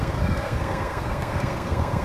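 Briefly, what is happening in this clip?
Wind buffeting on the microphone of a bike-mounted camera while an e-bike is ridden, a gusty low rumble with a faint steady whine under it.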